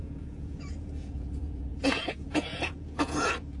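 An elderly woman coughing several times in quick succession from about two seconds in, wearing a face mask, over the steady low hum of a car cabin.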